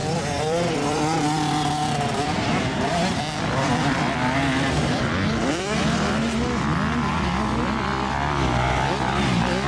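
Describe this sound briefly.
Motocross dirt bike engines revving hard and backing off as the bikes race around the track. The pitch climbs and drops again and again, with several engines overlapping.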